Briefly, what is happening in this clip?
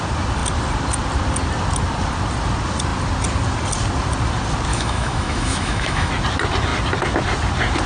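Thinning shears snipping a dog's jaw hair: a run of faint, quick, crisp snips.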